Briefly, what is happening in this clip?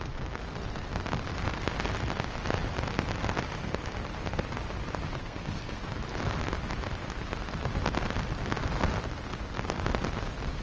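Heavy rain falling steadily: a dense hiss spattered with many sharp, close drop hits.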